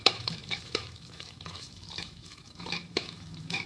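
Metal ladle beating and stirring soft, mushy cooked rice inside a pressure cooker pot, an irregular series of scrapes and knocks against the pot. A faint steady low hum runs underneath.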